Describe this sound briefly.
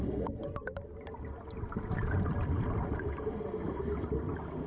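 Scuba regulator breathing heard underwater.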